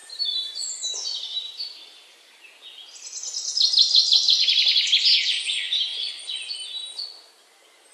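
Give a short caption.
Birds singing.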